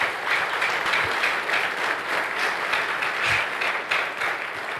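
Church congregation applauding, a dense steady patter of many hands clapping that tapers off near the end.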